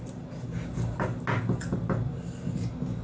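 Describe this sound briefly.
Wooden spatula pressing and patting sticky coconut barfi mixture flat on a wooden board.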